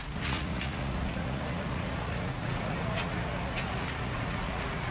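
Metal chain weights along the edge of a cast net clinking now and then as the net is lifted and shaken out, over a steady low hum.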